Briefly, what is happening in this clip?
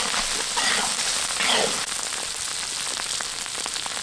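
Shallots and garlic frying in hot oil with curry paste in a large wok, a steady sizzle and crackle.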